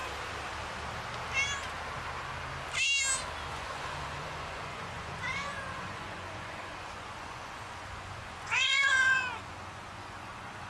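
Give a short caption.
Domestic cats meowing over and over while begging for a lickable treat held up above them, about six meows in all.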